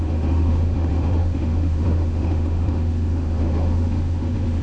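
Diesel engines of a JCB 3DX backhoe loader and a tractor running steadily side by side, a constant low hum with no sharp knocks, as the backhoe swings its boom and bucket over the trolley.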